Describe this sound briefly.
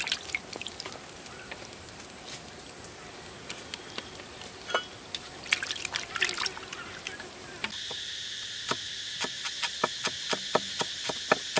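Hands swishing raw chicken legs in a metal bowl of water, with small splashes and drips.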